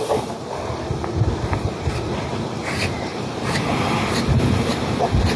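A pony pulling and chewing hay from a haynet, with scattered crackling rustles and irregular dull low thumps.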